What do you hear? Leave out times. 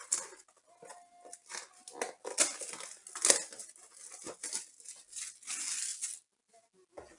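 A cardboard trading-card blaster box being slit open with a box cutter and unpacked by hand: irregular rustling, scraping and tearing of cardboard and plastic wrap.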